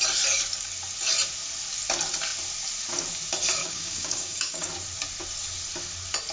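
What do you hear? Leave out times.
A spoon stirring vegetables and nuts frying in oil in a pressure cooker.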